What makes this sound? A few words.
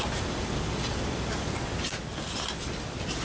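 playing cards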